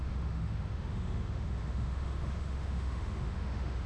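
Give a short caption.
Yamaha Aerox scooter's single-cylinder engine running steadily while riding, under a heavy low rumble of road and wind noise.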